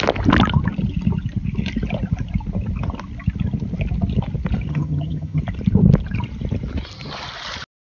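A splash as a swimmer ducks under in a swimming pool, then the muffled, low rumbling and bubbling of water heard from a microphone under the surface, with a louder thump about five and a half seconds in.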